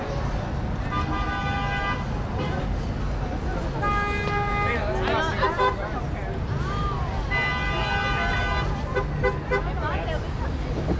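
Vehicle horn honking three times, each blast steady and about a second long, over the steady rumble of street traffic and voices of a crowd.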